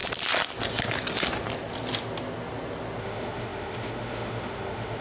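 Plastic wrapper of an Upper Deck hockey card pack being torn open and crinkled, a quick run of sharp crackles over the first two seconds. After that only a faint steady room hum remains.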